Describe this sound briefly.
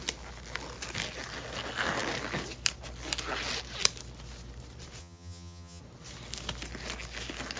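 Disposable gloves being pulled onto the hands: irregular rustling and crinkling with a few sharp clicks.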